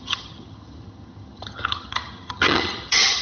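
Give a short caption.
Sharp clicks and clacks from small objects being handled.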